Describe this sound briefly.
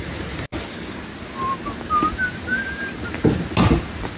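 A few faint, short whistled notes climbing in pitch.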